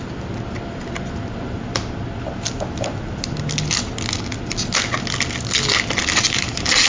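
Foil wrapper of a 2021 Prizm Basketball trading card pack being torn open and peeled back by hand. A few faint clicks at first, then crinkling and tearing that grows denser and louder through the second half, loudest shortly before the end.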